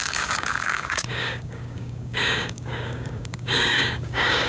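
A woman breathing heavily in separate gasping breaths, about four of them, with a steady low hum that starts about half a second in.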